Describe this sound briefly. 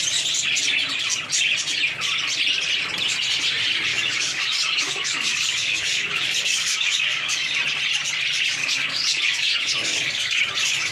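Many caged budgerigars chattering and chirping together in a dense, unbroken chorus.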